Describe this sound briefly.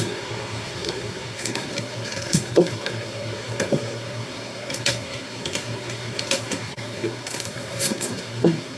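Hand tools and metal parts clicking and knocking during motorcycle disassembly.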